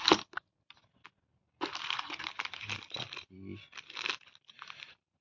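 Polythene packaging crinkling and rustling as plastic phone-mount parts are handled and unwrapped, with a sharp click just after the start. The rustling comes in two spells, the second ending about a second before the end.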